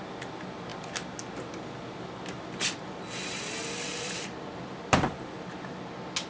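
Cordless drill-driver spinning for about a second as it backs a screw out of a chainsaw's housing, among scattered clicks of handled tools and parts, with one sharp knock about five seconds in.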